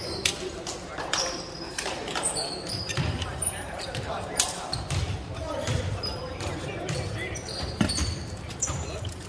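Sounds of a volleyball game in a large, echoing gym: scattered thuds of a ball on the hardwood floor, brief high squeaks of sneakers and indistinct voices.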